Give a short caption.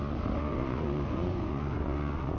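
Honda CRF250R four-stroke single-cylinder dirt bike engine being ridden hard without a break, its pitch rising and falling over and over as the throttle is worked on and off.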